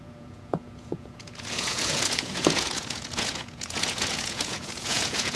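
Cloth and paper rustling and crinkling as a bundle is handled and unfolded, starting about one and a half seconds in and going on in a dense, crackly stream.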